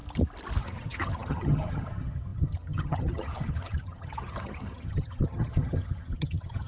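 Canoe being paddled up a shallow river swift: paddle strokes splashing in the water over the rush of the current, with an uneven rumble of wind on the microphone.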